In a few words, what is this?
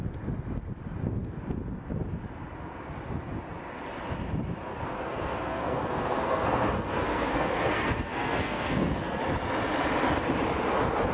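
wind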